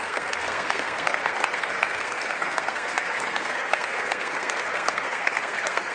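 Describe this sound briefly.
Audience applauding.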